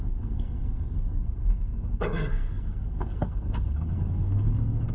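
Car engine and road noise heard from inside the cabin, the engine note rising about four seconds in as the car accelerates out of a turn at an intersection.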